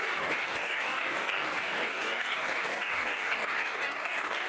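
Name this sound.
audience applause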